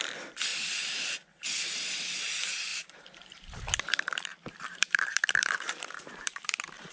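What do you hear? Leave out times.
Aerosol spray-paint can hissing as paint is sprayed onto a tree trunk, in three pulls.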